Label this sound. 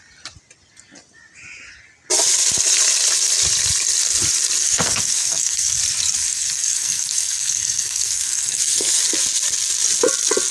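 frying onions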